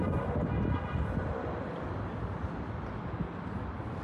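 Outdoor city ambience: a steady hum of distant traffic, with a brief louder rumble and a short tone in the first second.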